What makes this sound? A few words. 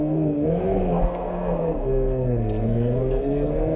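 car engine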